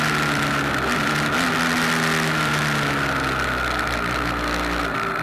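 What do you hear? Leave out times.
Motorcycle engine running at a steady cruise.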